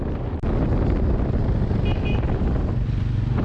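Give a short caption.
Motorcycles riding on the road, engine noise mixed with heavy wind rush on an action camera's microphone.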